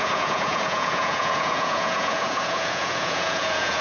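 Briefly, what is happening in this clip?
Tracked tractor's engine running steadily under way, with a steady whining tone over the engine noise.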